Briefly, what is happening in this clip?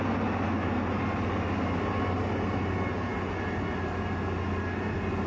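Diesel engines of heavy mining machines running steadily. First comes a crawler blasthole drill rig's engine.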